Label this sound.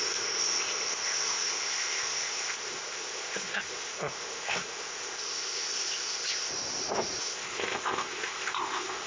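hand tools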